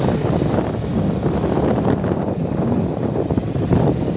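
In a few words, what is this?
road traffic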